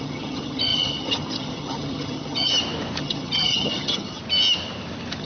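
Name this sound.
bird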